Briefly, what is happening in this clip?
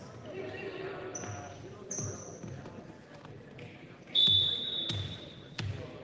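Volleyball rally in an echoing gym: sharp smacks of the ball being hit and short high squeaks of sneakers on the hardwood floor.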